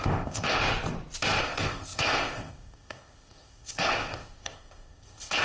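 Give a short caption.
Hammer blows on a steel pin punch, driving a taper pin out of a shaft in a cast-iron lathe apron.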